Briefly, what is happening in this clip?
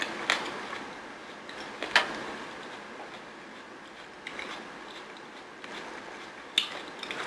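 Close-up eating sounds of watermelon chunks being bitten and chewed off a fork, with a few sharp clicks scattered through.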